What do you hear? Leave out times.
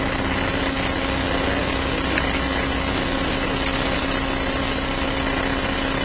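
Steady hum and hiss of courtroom room tone.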